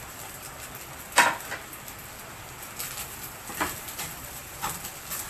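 A wooden spatula stirring and scraping fried rice in a frying pan over a faint sizzle, with scattered knocks of the spatula against the pan. The loudest knock comes about a second in, and smaller clicks and scrapes follow in the second half.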